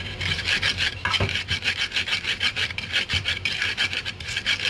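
Wooden pestle grinding garlic, salt and white peppercorns on a cobek (flat mortar), crushing them into spice paste. Fast rasping strokes, about four a second, with a couple of dull knocks. The sound starts abruptly.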